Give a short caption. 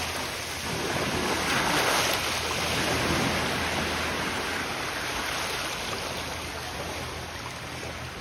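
Small waves washing over sand at the water's edge, with wind buffeting the microphone.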